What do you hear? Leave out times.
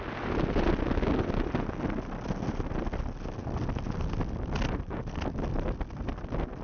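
Wind rushing over the microphone of a bicycle-mounted camera on a fast road-bike descent.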